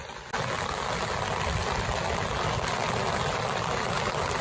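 Heavy rain falling, a steady even hiss that comes in abruptly about half a second in.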